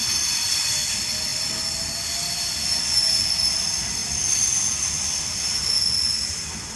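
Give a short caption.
Electric passenger train pulling into the station.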